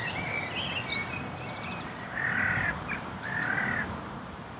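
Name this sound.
crow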